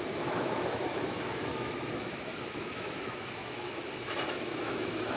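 Steel roller coaster train running along its track, a steady rumble that swells slightly near the end as the train comes down the drop.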